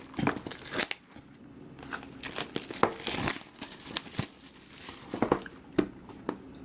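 Clear plastic wrapping being torn and crinkled as it is pulled off a cardboard retail box, in irregular rustling, crackling spurts.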